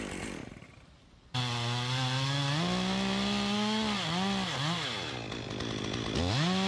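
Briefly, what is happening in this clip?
Gas top-handle chainsaw cutting through a sweet gum trunk.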